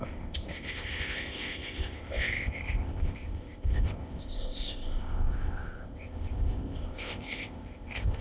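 A brush scrubbing a laptop logic board clean, in several stretches of scratchy rubbing: a long one near the start and shorter ones after.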